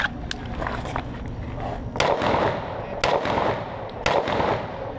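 Sig Sauer 1911 TACOPS pistol firing .45 ACP: four shots about a second apart, each followed by a short echo, after two faint clicks near the start.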